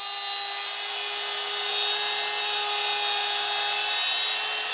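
Small handheld router running steadily with a high whine as it cuts into wood; the sound builds over the first second and then holds.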